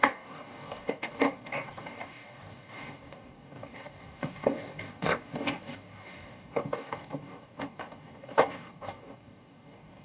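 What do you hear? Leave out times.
Irregular clicks, taps and rattles of hands working at the plastic cable ties and hard plastic packaging holding an RC truck in its box.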